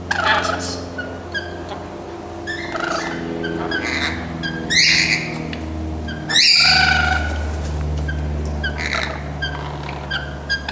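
Rainbow lorikeets calling: a string of short screeching calls that drop in pitch, the loudest about six seconds in, with small chirps between them.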